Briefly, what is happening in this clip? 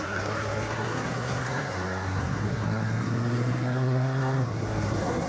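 Level-crossing bell ringing rapidly as a regional electric train pulls away.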